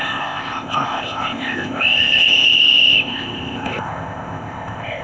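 A referee's whistle blown once, a shrill steady blast of just over a second about one and a half seconds in, over spectators and coaches calling and shouting.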